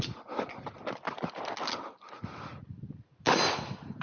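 Rapid footsteps crunching on dirt and gravel while running between shooting positions, then two pistol shots fired from a red-dot-sighted handgun near the end, a little under a second apart, each with a sharp ringing tail.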